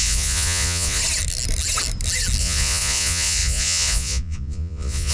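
Fishing reel being cranked, its gears whirring and ticking as line is wound in, with brief stops from about four seconds in.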